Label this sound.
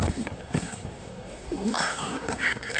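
dog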